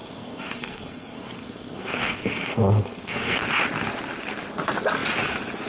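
A few sharp clicks and knocks from fishing tackle being handled in a small boat, the loudest about three seconds in, over a faint steady hiss.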